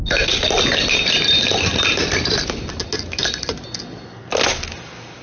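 Loose metal bullet cartridges clinking and clattering against one another on a wooden tabletop in a quick, irregular run of small metallic clicks, ending in one louder sharp metallic hit about four and a half seconds in.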